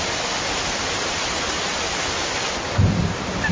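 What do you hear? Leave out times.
A quieter opening.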